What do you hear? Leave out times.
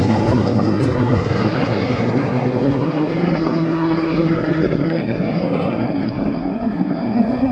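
Police helicopter flying low overhead.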